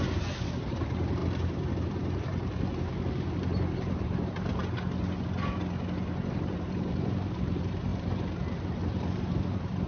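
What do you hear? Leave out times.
Motor boat engine idling steadily with a low, even hum.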